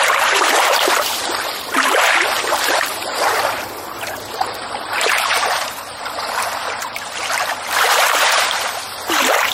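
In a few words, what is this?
water lapping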